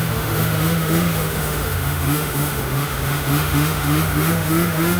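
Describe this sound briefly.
Snowmobile engine running at a steady speed, heard from the rider's seat.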